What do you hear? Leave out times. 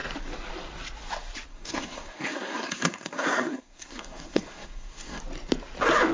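A black soft-sided suitcase being packed and zipped shut: clothes rustling, zipper runs and small clicks and knocks of handling, coming in several short bursts.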